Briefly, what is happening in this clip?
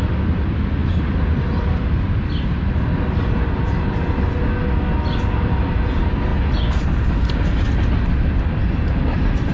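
Train horn sounding several long held blasts over a steady low rumble of the train.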